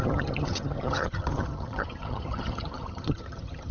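Kayak paddle dipping and splashing in shallow water, with water dripping from the blade, and two sharp knocks, about a second in and past three seconds.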